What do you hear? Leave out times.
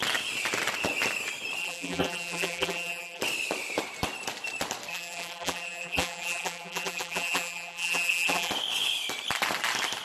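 Continuous New Year's Eve fireworks: rapid, irregular bangs and crackling from firecrackers and bursting rockets, layered over a high wavering whistle.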